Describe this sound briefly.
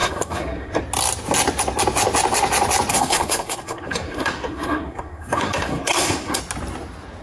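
Metal hand tools clinking and clattering during engine reassembly.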